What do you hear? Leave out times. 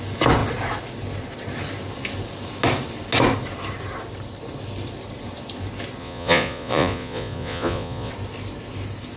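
Wooden spatula stirring diced chicken, peppers and corn in a frying pan, knocking against the pan about a dozen times at irregular intervals over a faint steady sizzle of frying.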